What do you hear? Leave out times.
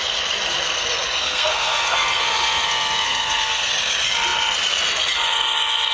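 HO-scale model freight train running past on the track, a steady mechanical rattle of wheels and drive. A sound-equipped diesel locomotive's horn blows over it: long, short.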